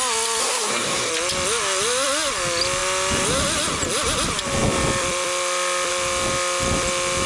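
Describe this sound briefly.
Forklift engine running, its pitch rising and falling as the throttle is worked while the forklift pushes a truck axle into place.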